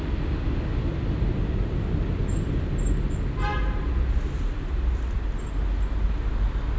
stereofeldaufnahmen im juni 2008 mittags
vogel im gebüsch, parkatmo, fahrradfahrer, passierender zug und strassenverkehr venloerstr.
project: klang raum garten/ sound in public spaces - in & outdoor nearfield recordings
18 June